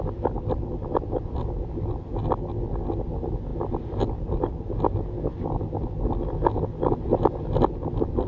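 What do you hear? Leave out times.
1965 Dodge Dart GT's engine idling steadily.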